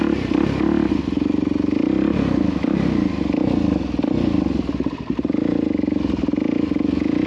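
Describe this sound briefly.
Single-cylinder four-stroke motorcycle engine running under way, its pitch rising and falling as the throttle is opened and eased off.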